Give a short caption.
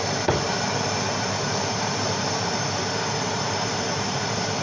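Gas-cartridge blowtorch flame hissing steadily as it heats the aluminium transfer-box casing at the rear bearing housing, ready for the new taper-bearing outer race to be fitted.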